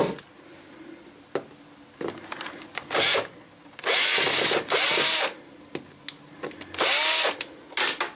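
Bosch PSR 14.4 cordless drill-driver run in four short bursts while backing screws out of a wall, the motor whine rising and falling with each trigger pull. A few small clicks come between the bursts.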